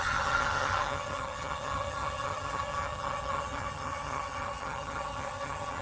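Orion XX14g GoTo Dobsonian's drive motors whining as the telescope slews to a target: a steady, several-toned whine whose highest tone rises at the start and drops out about a second in, then the rest stops shortly before the end as the scope arrives on target.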